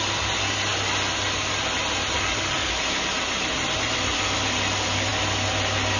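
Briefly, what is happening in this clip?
Sawmill band saw running and cutting lengthwise through an acacia log.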